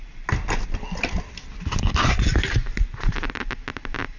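Irregular knocks and clicks as a heavy 3D-printed RC excavator is handled and set down on a glass bathroom scale, with a quick run of sharp clicks about three and a half seconds in.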